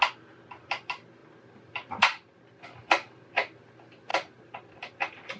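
Phillips screwdriver undoing a screw in a desktop computer's metal case: about a dozen short, sharp clicks at irregular intervals, a second or less apart.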